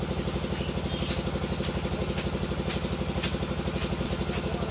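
An engine running steadily at idle with an even throbbing, and a sharp tick about twice a second.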